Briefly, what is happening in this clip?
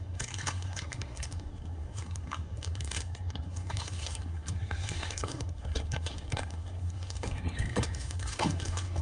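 Plastic packaging crinkling and small plastic toy parts clicking and tapping as they are handled, with a few louder sharp clicks and a steady low hum underneath.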